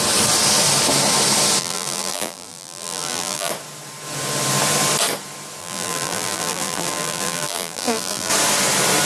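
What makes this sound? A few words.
nail gun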